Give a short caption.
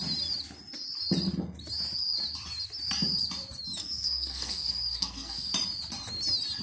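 Homing pigeon squabs begging with continuous high-pitched, wavering peeps while being hand-fed, with wing flutters and scuffling on the mat.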